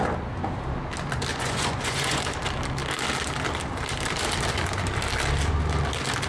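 Metallised anti-static bag crinkling and rustling as a motherboard inside it is lifted from its box and handled: a steady run of irregular crackles.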